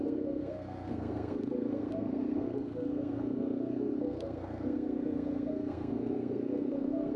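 Yamaha TW200's air-cooled single-cylinder four-stroke engine running under load on a sandy trail, the throttle easing off and coming back on several times. A few sharp clicks of clatter from the bike or trail are mixed in.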